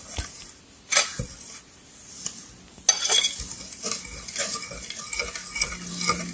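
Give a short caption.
Wire whisk stirring a dry flour mixture in a glass bowl: faint.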